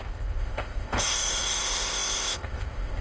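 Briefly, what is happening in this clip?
Ford truck driving, heard from inside the cab: steady engine and road rumble with a few light clicks.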